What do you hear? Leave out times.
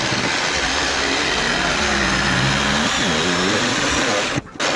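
Corded jigsaw running and cutting through thin plywood in several long runs, each broken off by an abrupt gap.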